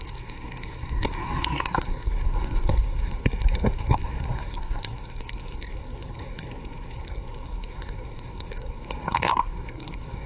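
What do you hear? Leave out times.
Muffled water sloshing and gurgling heard underwater through an action camera's waterproof housing, with a few sharp knocks.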